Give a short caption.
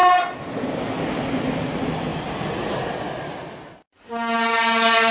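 Railway locomotive horns.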